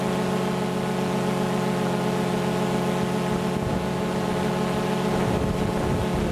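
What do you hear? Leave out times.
DJI Phantom 2 quadcopter's motors and propellers humming steadily at a fixed pitch, picked up by the GoPro it carries, with wind buffeting the microphone now and then.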